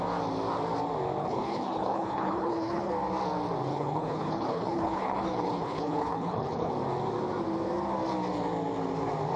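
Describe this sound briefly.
A field of 410 sprint cars racing on a dirt oval: several methanol-fuelled V8 engines run loud and without a break, their overlapping pitches rising and falling as the cars go around the track.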